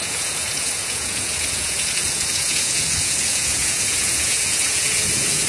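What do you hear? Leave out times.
Heavy thunderstorm rain pouring down around a porch with gusting wind, building steadily louder.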